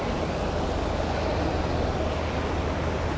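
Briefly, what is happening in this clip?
Steady rushing and splashing of pond aerators churning the water.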